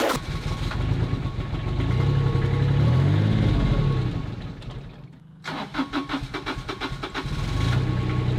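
Diesel engine of a Toro ride-on reel mower struggling to run: it revs up, dies away about four and a half seconds in, then is cranked again with rapid even pulses and catches, running steadily near the end. Hard starting after the tank was run dry, before fresh fuel has cycled through.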